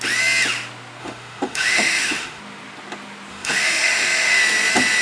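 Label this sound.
electric screwdriver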